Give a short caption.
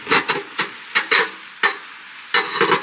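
The round lid in the top plate of a Winnerwell Nomad wood stove is rocked by a gloved hand and clacks against the stove top in quick, irregular metal knocks. The looseness is a slight gap around the lid that lets smoke leak out at times.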